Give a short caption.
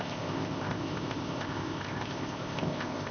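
Steady low hum throughout.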